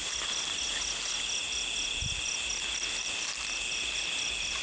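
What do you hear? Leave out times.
Night insect chorus: crickets trilling steadily at several high pitches, one of the trills pulsing evenly.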